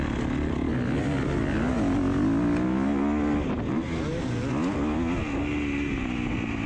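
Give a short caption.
A 2017 Husqvarna FC250 motocross bike's four-stroke single-cylinder engine being ridden hard, its pitch climbing and dropping again and again as the throttle is opened and shut and it runs up through the gears.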